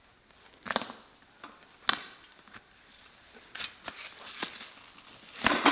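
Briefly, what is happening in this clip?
Old rubber Vibram lug outsole being pried and torn off a leather boot sole with pincers: a series of short sharp rips, about five.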